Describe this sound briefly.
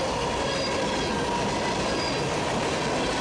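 Freight cars rolling past at steady speed: a continuous rumble and rattle of steel wheels on rail.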